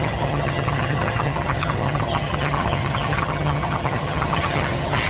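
Chicken macaroni sopas boiling in an open pan: steady bubbling with many small pops. The macaroni has cooked through after about 15 minutes at the boil.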